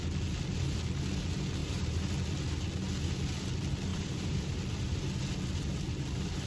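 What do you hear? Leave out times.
A car driving through heavy rain, heard from inside the cabin: rain on the windshield and roof over the steady low rumble of engine and road.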